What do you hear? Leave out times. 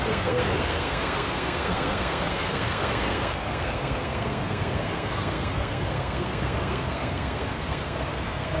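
Steady rushing noise, like running water, filling a large indoor aviary, with a faint murmur of voices and scattered short bird calls.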